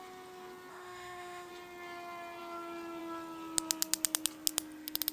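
Wooden baton striking the spine of a knife blade to split a section of branch (batoning): a quick run of about a dozen sharp knocks in three bursts near the end. Under it, a steady hum that slowly falls in pitch.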